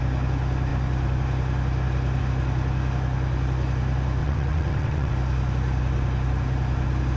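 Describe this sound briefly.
Crane's diesel engine running steadily with a deep, even drone.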